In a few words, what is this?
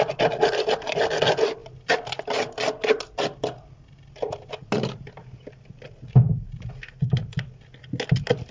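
ice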